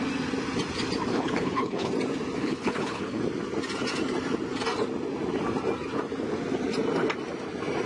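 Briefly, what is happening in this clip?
Komatsu PC200 hydraulic excavator traveling on its steel crawler tracks up onto a self-loader truck's deck, its diesel engine running steadily under a constant clatter of track links knocking.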